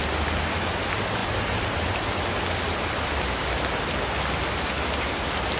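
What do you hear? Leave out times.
Steady rain falling on wet pavement: a dense, even hiss of drops splashing.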